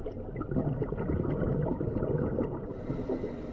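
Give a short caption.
Muffled underwater rumbling and gurgling picked up by a submerged camera.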